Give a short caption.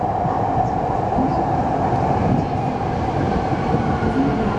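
Hankyu electric train pulling into the platform and slowing to a stop, with steady wheel and running rumble and a motor whine that fades as it slows.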